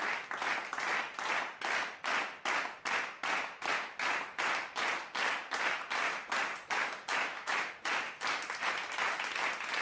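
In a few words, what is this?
applause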